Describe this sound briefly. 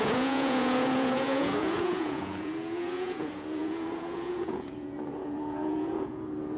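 Pro Street drag motorcycles running on the starting line.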